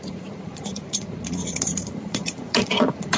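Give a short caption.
A folding metal scissor-type tablet stand being unfolded and adjusted by hand, giving a run of irregular clicks and light metallic clinks.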